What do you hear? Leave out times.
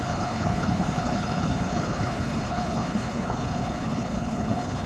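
Heavy vehicle engines running steadily as a tow truck and city buses move slowly through traffic.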